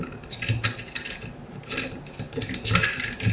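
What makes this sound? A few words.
small parts handling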